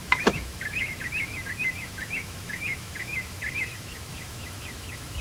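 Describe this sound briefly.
Birdsong ambience: small birds chirping and twittering steadily.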